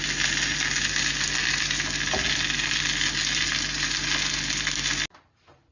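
Kababs sizzling in hot oil in a frying pan, a steady crackling hiss that cuts off abruptly about five seconds in.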